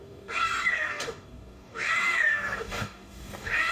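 A domestic cat meowing three times: drawn-out meows of about a second each that rise and then fall in pitch, with short pauses between them.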